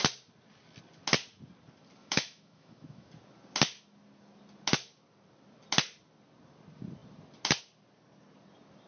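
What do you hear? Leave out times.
Shooting of a Walther P99 CO2 blowback airsoft pistol.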